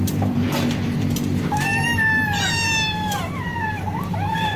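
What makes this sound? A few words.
kitten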